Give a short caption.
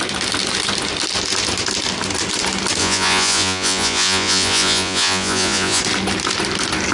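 Mini DC motor running with a steady hum as it shakes a perforated cardboard sieve tray, with the small coloured balls on it rattling and clicking continuously as they are sifted.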